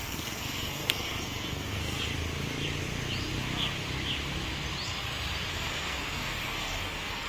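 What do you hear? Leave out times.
Outdoor street ambience: a low steady rumble of traffic.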